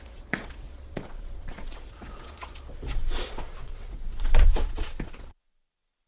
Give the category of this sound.
Sound effects > Objects / House appliances